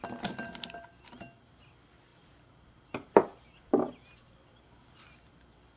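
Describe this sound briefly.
Sliced onion dropped into a glass bowl.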